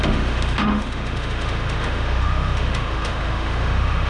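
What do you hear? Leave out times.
New Holland T2420 compact tractor's diesel engine idling steadily, with scattered metallic clanks and rattles over it.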